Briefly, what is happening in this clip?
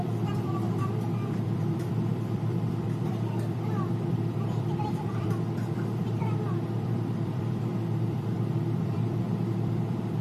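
Ginger strips frying in oil in a nonstick wok on a gas stove, over a steady low hum.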